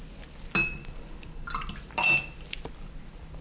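A paintbrush clinks twice against a glass water jar, about a second and a half apart. Each clink rings briefly, and the second is louder.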